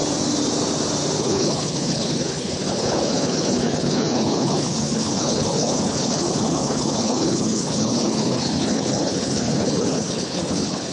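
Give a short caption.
Steady outdoor background noise: a low, wavering rumble like distant traffic or wind under a constant high hiss, with no distinct bird calls.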